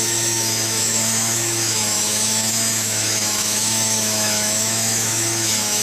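Air-powered mini sander running steadily on a polycarbonate headlight lens, sanding it with an 800-grit disc on an interface pad to refine the surface after the coating has been removed. It makes a steady whine over a high hiss.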